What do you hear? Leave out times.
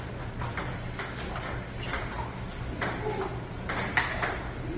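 Table tennis rally: the celluloid ball clicks sharply off the paddles and bounces off the table, again and again at an uneven pace.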